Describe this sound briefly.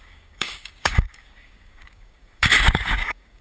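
Shotgun shots picked up by a camera mounted on the gun barrel.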